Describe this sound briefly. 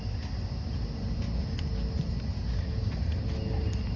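Outdoor ambience.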